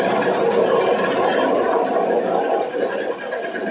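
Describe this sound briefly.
Electric grinding mill on a multipurpose chaff cutter running and pulverising hard dried turmeric roots into fine powder.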